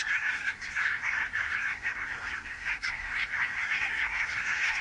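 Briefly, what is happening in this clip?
A large flock of geese honking without pause, a dense chorus of many overlapping calls.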